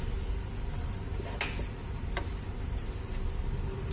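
A wooden spatula knocking and scraping against a nonstick frying pan as thick semolina dough is scooped out: a few sharp, separate clicks, the clearest about halfway through, over a low steady rumble.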